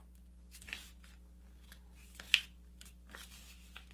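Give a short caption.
A sheet of paper being folded and creased by hand: soft, irregular rustles and sliding strokes, broken by a few sharper crisp clicks as the creases are pressed down.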